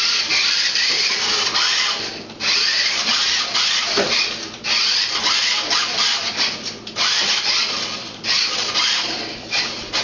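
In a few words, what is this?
RC car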